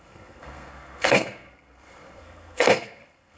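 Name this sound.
arrow impact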